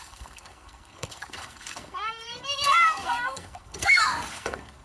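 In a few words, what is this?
splashing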